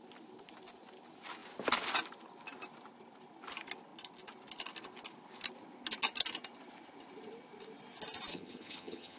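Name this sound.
metal hardware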